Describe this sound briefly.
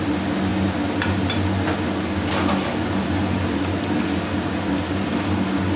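Steady hum of an electric fan, with a few sharp metallic clinks of a steel ladle against an aluminium pressure cooker and utensils.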